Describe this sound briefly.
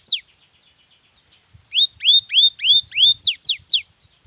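Cinereous tit (gelatik batu) singing loudly in repeated bursts, each a rapid string of six to eight high, sharp, falling whistled notes.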